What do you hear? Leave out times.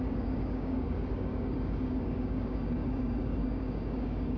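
Steady drone of a moored ferry's machinery: a low hum with a few held tones over a rumble, unchanging.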